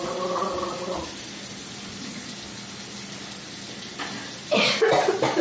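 Tap water running into a sink with a steady whine, shutting off about a second in. A few sharp, loud bursts follow near the end.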